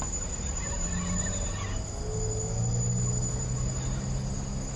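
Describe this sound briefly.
Insects calling.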